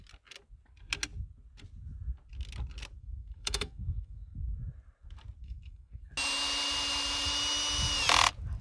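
A few sharp clicks as the ratchet strap round the mitred corner is tightened, then, about two-thirds of the way in, a cordless drill driver runs steadily for about two seconds driving a screw into the oak slabwood, with a short louder burst just before it stops.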